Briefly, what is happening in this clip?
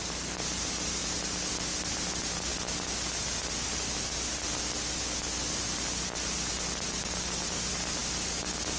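Steady tape hiss with a low electrical hum and scattered faint clicks: the noise floor of a dubbed videotape carrying no recorded sound.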